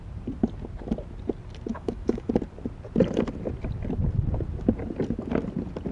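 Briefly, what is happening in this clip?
Irregular knocks and clicks in a fishing kayak.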